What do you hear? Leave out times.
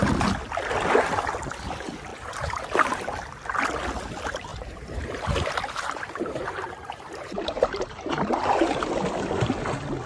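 Water sloshing and splashing irregularly as a person wades waist-deep through a pond and stirs the water with his arms, feeling about under the surface.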